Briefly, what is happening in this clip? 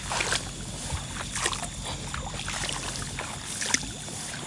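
Tall grass swishing and rustling in a few irregular brushes as someone walks through it, over a steady hiss with a faint, steady high tone.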